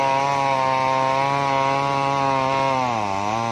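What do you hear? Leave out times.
New West 070 two-stroke chainsaw with a 36-inch bar ripping lengthwise through a coconut log at full throttle, its pitch sagging and recovering under load.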